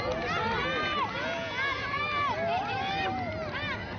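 Many children's voices shouting and cheering over one another, high-pitched and unbroken, with some long held shouts, as a team strains on a tug-of-war rope.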